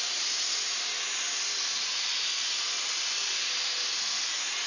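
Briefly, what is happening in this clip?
Steady hiss of robotic wire-guided laser welding on a car-body bulkhead, sparks spraying from the seam.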